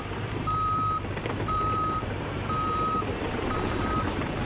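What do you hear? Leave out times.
Cat D5 crawler dozer's diesel engine running.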